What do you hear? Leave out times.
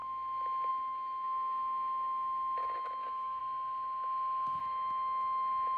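NOAA Weather Radio warning alarm tone, the single steady 1050 Hz tone that signals a warning broadcast is about to follow, played through a weather-band scanner's speaker.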